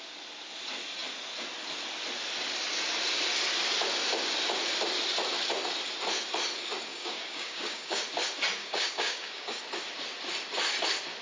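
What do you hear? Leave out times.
JR Freight EF210 electric locomotive and its Koki container wagons running past.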